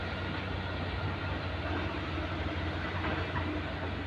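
Diesel engine of a KATO truck crane running steadily as the crane drives slowly past, a constant low hum under a broad rumble.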